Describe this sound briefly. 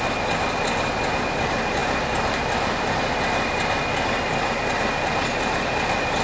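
Class 56 diesel locomotive 56097 approaching slowly.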